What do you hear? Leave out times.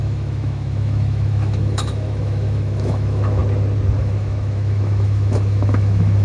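Old Fendt tractor's diesel engine idling steadily with a low hum, with a few sharp metallic clinks from the trailer hitch as the trailer is coupled.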